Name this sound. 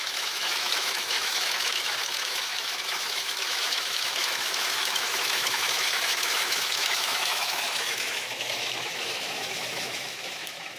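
bean sheller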